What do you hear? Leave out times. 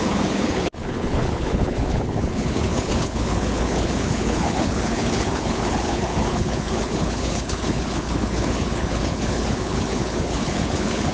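Five-fan paddy thresher running under full load, driven by a Mahindra 295 tractor. A loud, steady mechanical rattle and rush from the threshing drum and fans as paddy straw is fed in, with the tractor engine pulling under the load.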